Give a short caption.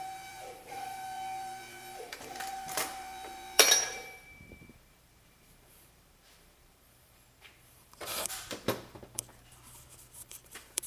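A cordless power tool with an Allen socket running in several short bursts of steady whine on the roof-rack screws, stopping and starting again, with loud knocks from handling the tool and rack in between.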